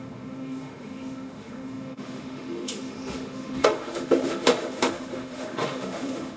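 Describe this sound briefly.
Crockery and cookware clattering while food is plated.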